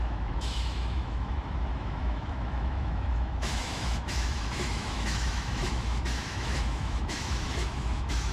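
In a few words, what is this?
semi truck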